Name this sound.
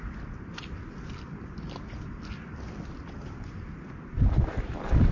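shotgun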